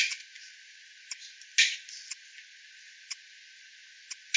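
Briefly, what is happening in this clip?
Irregular sharp clicks and snaps from a hand-held cable-stripping tool and a plastic push-in junction box as flex cable is stripped and its cores are pushed home, over a faint steady hiss.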